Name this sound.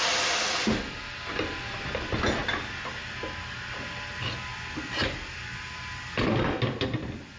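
tire changer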